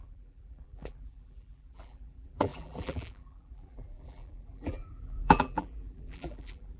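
Stainless steel coffee pots clinking and knocking against each other and the table as a nested set is taken apart and handled. Irregular sharp knocks, the loudest about five and a half seconds in.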